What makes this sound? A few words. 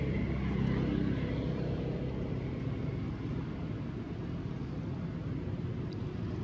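vehicle engine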